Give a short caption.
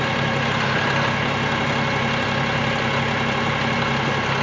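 John Deere utility tractor's diesel engine running steadily while the grapple loader works.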